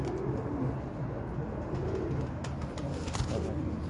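Domestic pigeons cooing continuously, with a few brief clicks.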